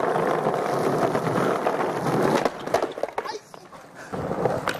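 Skateboard wheels rolling loudly over stone paving for about three seconds. The rolling stops abruptly, followed by a few sharp clacks of the board against the ground during a trick attempt, then lighter rolling and clicks.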